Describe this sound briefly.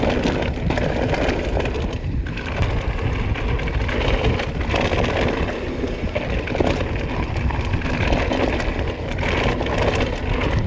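Propain Tyee enduro mountain bike riding down a dry dirt trail: tyres rolling over the ground with wind on the action camera's microphone, and frequent knocks and rattles from the bike over bumps.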